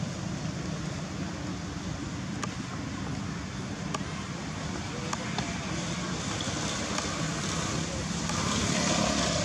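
Steady outdoor background noise: a low rumble and hiss of the kind distant road traffic makes, with a few faint sharp clicks scattered through it and a slight swell near the end.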